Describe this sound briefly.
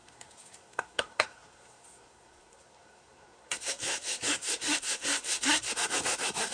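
Folding hand saw cutting through a fallen branch in quick, even strokes.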